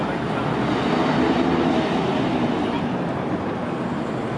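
A vehicle running steadily with continuous engine and rolling noise. It grows a little louder between about one and three seconds in.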